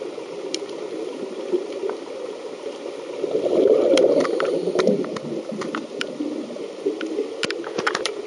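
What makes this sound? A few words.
diver bubbles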